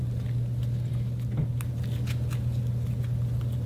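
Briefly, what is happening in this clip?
Slime being kneaded and stretched by hand, giving scattered small crackles, pops and squishes over a steady low hum.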